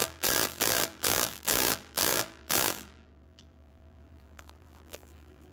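Impact wrench fired in about eight short, rapid bursts, roughly three a second, then stopping about two and a half seconds in: it is drawing up the belt-tensioning rod to tighten the fan belts. A few faint ticks follow.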